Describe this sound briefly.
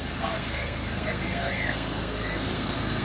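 CN freight train's diesel locomotives approaching: a low rumble that grows steadily louder.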